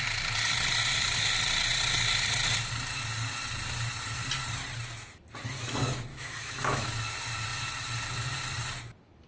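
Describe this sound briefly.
Two small electric toy motors, a LEGO Power Functions motor and a Chinese copy, whining through their gear trains as two LEGO chassis pull against each other on a chain. They start and stop a few times.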